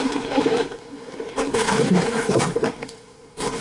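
Cardboard boxes scraping and rubbing as a large LEGO set box is slid out of a corrugated shipping carton, followed by a few light knocks of cardboard against cardboard about two seconds in and more rustling near the end.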